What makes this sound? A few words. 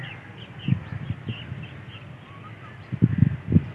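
bird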